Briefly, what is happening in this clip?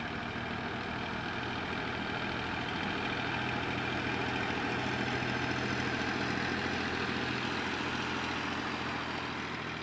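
Farm tractor's diesel engine running steadily.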